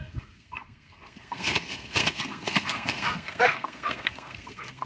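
Sheep being hustled along a wooden race by a plastic bag flapped on a pole, a couple of seconds of dense rustling and crackling, with one short animal call about three and a half seconds in.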